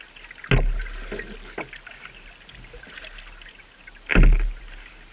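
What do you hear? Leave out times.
Kayak paddling on calm water: about eight paddle strokes at uneven intervals, each a splash with a dull low thump, from a Pelican Quest 100 sit-in plastic kayak.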